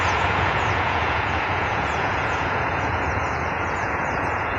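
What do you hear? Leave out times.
Passenger train receding, its rumble fading steadily into the distance, while small birds chirp over it in short, quick, repeated falling notes.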